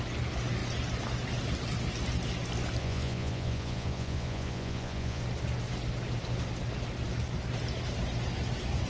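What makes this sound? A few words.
fountain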